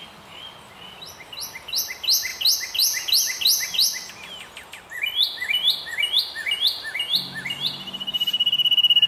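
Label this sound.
bird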